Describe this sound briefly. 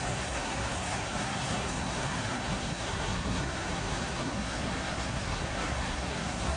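Freight train cars rolling steadily past close by: a continuous rumble and rush of steel wheels on the rails, with no engine or horn standing out.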